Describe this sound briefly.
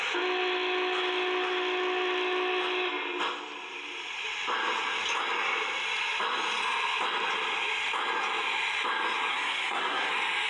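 Onboard Proto-Sound 3.0 sound system of an MTH O-scale Union Pacific Big Boy model steam locomotive playing its steam effects.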